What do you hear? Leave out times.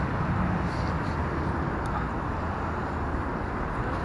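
Steady road-traffic noise from cars passing on a city street.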